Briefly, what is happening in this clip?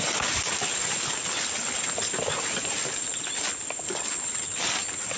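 Footsteps and the rustle of dry stems and leaves as people push through dense undergrowth.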